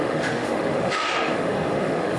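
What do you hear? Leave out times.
Air-driven power hammer striking hot steel bar stock.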